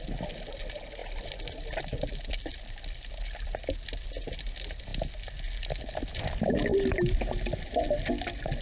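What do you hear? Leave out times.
Underwater sound through a camera housing: a muffled, quiet water bed with scattered clicks.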